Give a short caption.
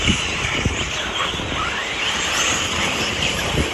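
Several radio-control off-road buggies racing on a dirt track, their motors whining and rising and falling in pitch.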